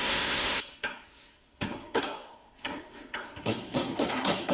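A burst of even, hiss-like noise for under a second that cuts off sharply, then scattered sharp knocks with ringing tones, coming faster near the end.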